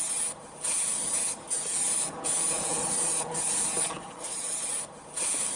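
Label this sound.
spray can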